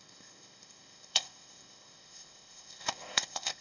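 Light handling of a plastic spoon in a plastic container of fine glitter: one sharp click about one and a half seconds in, then a run of small clicks and rustles near the end.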